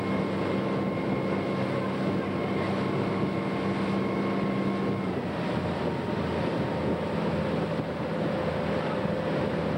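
Tow boat's engine running steadily under way, pulling a water skier, over the rush of water and wind. The engine note shifts about five and a half seconds in.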